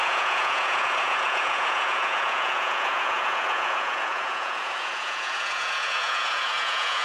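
Piko V 200 model diesel locomotive running along a model railway with its train: a steady rattling whir of motor and wheels on the track, easing a little about four to five seconds in.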